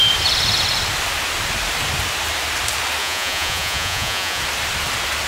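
Steady hiss of a trickling stream, with a small songbird calling about half a second in: two short high whistled notes and then a quick rapid trill.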